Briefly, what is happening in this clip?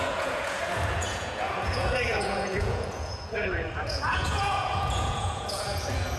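Pickup basketball game on a hardwood court: the ball bouncing and dribbling, with sneakers squeaking and players calling out.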